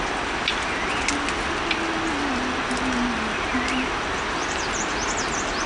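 Birds chirping over a steady outdoor hiss, with a few sharp snaps of twigs as timur shrub branches are handled and picked, the loudest under a second in.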